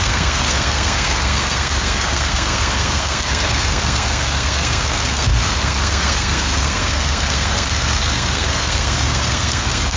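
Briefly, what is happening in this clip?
Steady rain falling, an even hiss of drops on the surroundings, over a low steady rumble.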